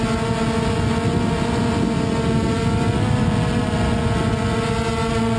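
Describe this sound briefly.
Multirotor drone's motors and propellers whirring, a steady pitched hum with a rushing hiss.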